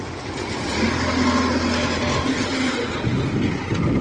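Engine of a tracked rice-carrier crawler running as it drives across the harvested paddy, a steady engine noise with a deeper drone swelling for a second or so near the middle.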